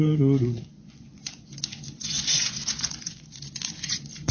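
A man hums for about a second, then a foil booster pack wrapper crinkles and tears in a run of short, sharp crackles as it is handled and opened.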